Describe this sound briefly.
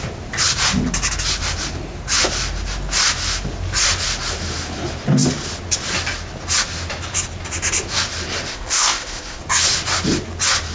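Pen strokes on a paper drawing pad.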